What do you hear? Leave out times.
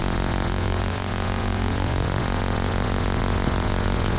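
Steady low hum over the faint background noise of a gymnastics arena.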